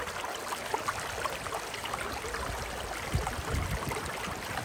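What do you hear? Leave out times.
Shallow stream running over rocks, a steady rush of water.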